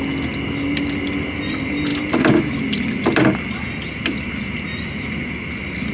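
Night insects, crickets among them, chirping steadily, with a low hum that fades out after a couple of seconds. Two short, loud noises come near the middle, about a second apart.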